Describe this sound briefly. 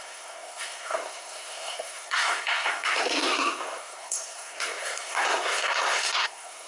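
Hands and tools working a motorcycle airbox loose: scattered clicks, knocks and scraping of plastic and metal parts, with a faint steady hum underneath.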